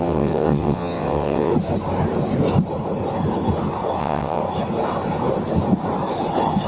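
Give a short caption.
Passenger train running along the track, heard from inside a carriage: a steady rattle and clatter of wheels and carriage.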